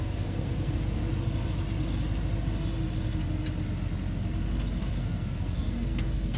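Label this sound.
truck engine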